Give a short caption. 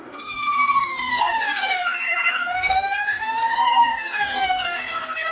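Viola playing long sliding glissandi high on the strings.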